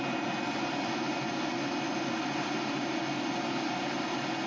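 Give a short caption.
Gas furnace running steadily while fired on a call for heat, its burners and fans making an even rush with faint high whines, as the gas valve's regulator screw is turned up to raise manifold pressure.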